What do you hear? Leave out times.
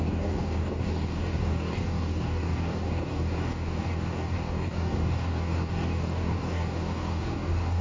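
Engine of a small open-sided passenger vehicle, heard from on board while it drives along a road: a steady low drone with road noise.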